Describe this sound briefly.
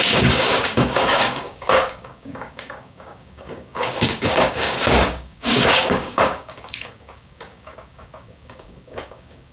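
Plastic laptop case clicking, creaking and snapping as its two halves are forced apart by hand, with stretches of scraping as a plastic card is worked along the seam. The sharp clicks come irregularly throughout.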